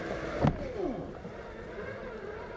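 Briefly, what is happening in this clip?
Robotic lawn mower's electric motors whirring steadily.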